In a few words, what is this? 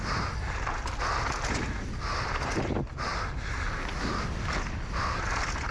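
wind noise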